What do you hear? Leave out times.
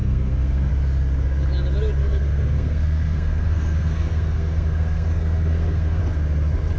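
Tata Sumo's engine and road noise heard from inside the cabin on a rough dirt mountain road: a steady low drone.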